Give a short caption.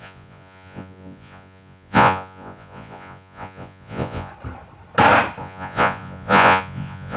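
Hollow plastic side boards of a kids' ride-on tractor trolley knocking and clattering as they are handled and pushed into place. Irregular sharp clacks with some scraping between them.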